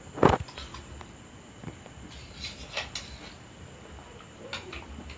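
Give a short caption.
A spoon clinking and scraping against metal dishes as curry is served onto a steel plate: a few scattered clinks.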